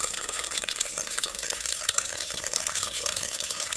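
Water pouring steadily into a glass, with fine splashing throughout.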